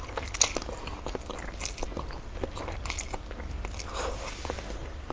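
A person eating Nissin spicy chicken dry instant noodles: noodles slurped off chopsticks in several short hissy pulls, with wet chewing and lip smacks in between.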